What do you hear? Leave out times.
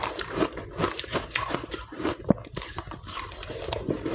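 Refrozen soft ice dusted with matcha powder being bitten and chewed, a dense run of crackling crunches one after another.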